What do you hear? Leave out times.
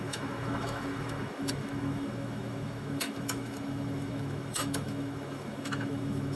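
Scattered small metal clicks and taps as a thin screwdriver tip pries at a rivet on a Kingsbury toy car's pressed-steel part.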